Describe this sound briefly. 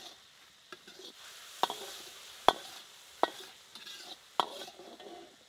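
Chopped garlic and chili sizzling in hot oil in a steel wok, with a metal ladle stirring, scraping and knocking against the pan. The sizzle is livelier.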